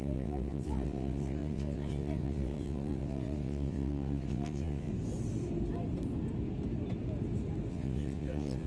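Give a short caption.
Steady roar of engine and airflow noise inside a jet airliner's cabin as it descends to land.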